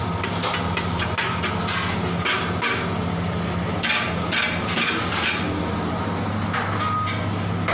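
A metal utensil knocking and scraping against an aluminium cooking pot, a dozen or so short clinks at irregular intervals, over a steady low hum.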